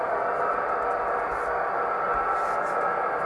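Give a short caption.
Gauge 1 model VT 04.5 diesel railcar running along the track: a steady whirring, rolling noise of its wheels and motor that grows slightly louder.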